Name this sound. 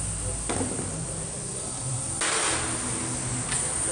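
air tool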